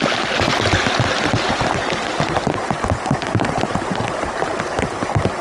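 Steady rain falling on a pond's surface, with many irregular sharp taps of single drops landing.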